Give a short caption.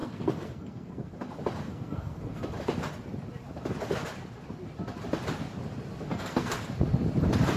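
Sri Lanka Railways Class S11 diesel multiple unit running at speed, heard from an open window: a steady rumble with repeated wheel clacks over rail joints, and wind rushing past.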